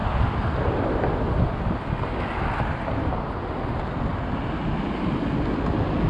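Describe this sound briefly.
Wind buffeting the microphone in uneven gusts over a steady rush of passing road traffic on a bridge.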